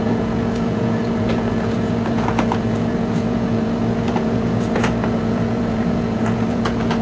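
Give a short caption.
A steady electrical hum in the room, with scattered light clicks and taps from a screwdriver and screws on a TV's plastic back cover as it is being unscrewed.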